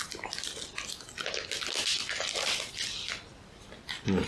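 Plastic wrapper of a string cheese pack crinkling and tearing as it is worked open, in irregular crackly bursts. A short voiced sound comes near the end.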